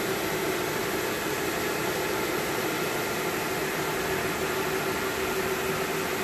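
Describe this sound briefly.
Electric brush carpet agitator running steadily, its motor humming and its brushes scrubbing through carpet wet with pre-sprayed cleaning solution.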